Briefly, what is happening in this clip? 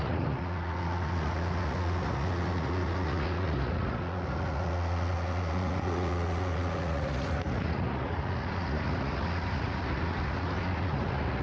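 Engine and pusher propeller of a weight-shift microlight trike running steadily in flight, a constant drone, with wind rushing over the open cockpit.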